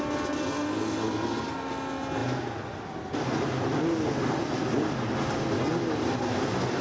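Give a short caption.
Engines of a field of sidecar motocross outfits.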